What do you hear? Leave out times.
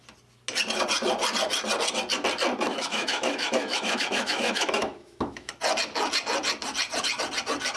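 Hand file rasping across a freshly welded steel part, cleaning up the weld.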